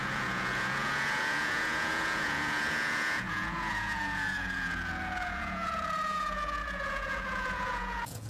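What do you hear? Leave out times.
Twin-turbo billet Ford Coyote V8 drag-racing engine at full power, loud.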